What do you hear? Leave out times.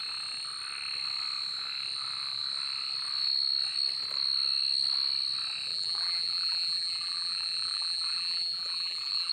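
Dense chorus of frogs calling, many short croaks overlapping over a steady high-pitched trill.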